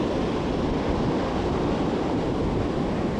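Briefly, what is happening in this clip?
Ocean surf breaking and washing up a sandy beach, a continuous rushing wash that swells and eases as waves come in, with wind buffeting the microphone.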